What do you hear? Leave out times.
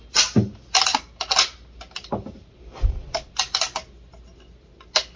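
Henry Golden Boy Silver .22 lever-action rifle being cycled by hand: a series of sharp metallic clicks and clacks in irregular clusters as the lever is worked open and shut.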